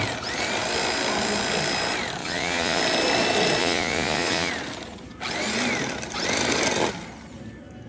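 Electric carving knife running, a buzzing motor whine whose pitch dips and recovers as the blades saw through the fried turkey meat. It stops about five seconds in, runs again for under two seconds, then stops.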